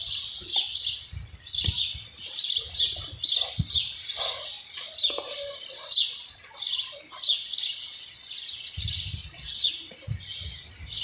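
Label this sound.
bird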